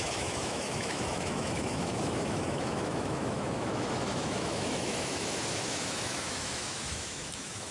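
Shallow sea surf washing up over a sandy beach: a steady hiss of water and foam. The hiss grows brighter about three and a half seconds in and eases off near the end.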